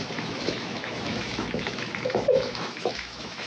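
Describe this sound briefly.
French bulldog puppies, three weeks old, lapping and licking soft food from rubber lick mats: faint, quick, irregular wet smacking and clicking.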